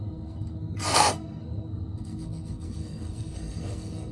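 A short, sharp hiss about a second in, then a soft steady rubbing as fingers work through long, just-washed hair at the scalp.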